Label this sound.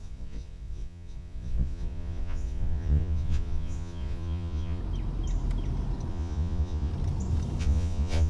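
turn signal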